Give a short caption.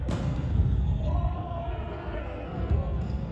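Basketballs bouncing on a hardwood gym court in a large, echoing hall.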